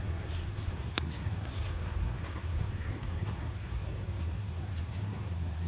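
Low, steady hum of honeybees on the combs of an open mini nuc hive, with a single sharp click about a second in as a frame is worked loose.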